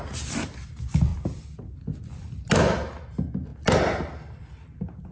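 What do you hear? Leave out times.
Carpet padding and runner rustling and scraping as they are handled, with scattered knocks.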